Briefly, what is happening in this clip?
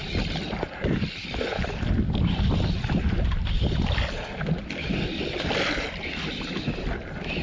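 Sea water lapping and slapping against the hull of a small outrigger boat, with wind on the microphone.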